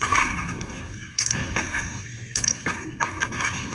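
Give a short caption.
Light metallic clinks and taps of hand tools against small bicycle hub parts.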